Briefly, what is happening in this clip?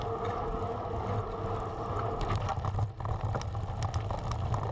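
Wind rumbling on the camera microphone while riding a mountain bike.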